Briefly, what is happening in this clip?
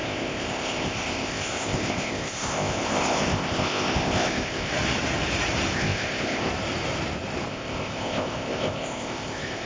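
Iron-ore train wagons rolling past close by: a continuous noise of steel wheels running over the rail, with a few brief, faint high wheel squeals.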